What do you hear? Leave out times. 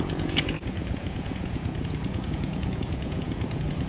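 Noisy water pump running steadily with an even mechanical drone.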